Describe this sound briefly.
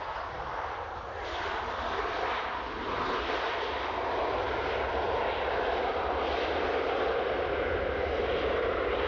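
Jet aircraft engine noise.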